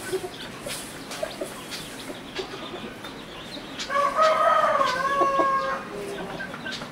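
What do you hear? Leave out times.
Hen with newly hatched chicks: faint scattered clucks and thin chick peeps.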